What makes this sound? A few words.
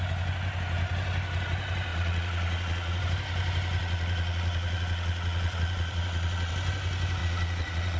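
motorcycle engine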